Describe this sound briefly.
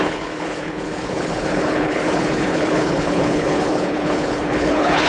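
Semi truck and car engines running hard at highway speed, a steady droning hum.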